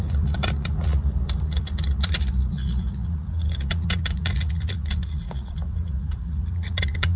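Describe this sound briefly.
Carving knife whittling cedar: many quick, irregular scraping and clicking strokes as the blade slices thin shavings from the wood, over a steady low rumble.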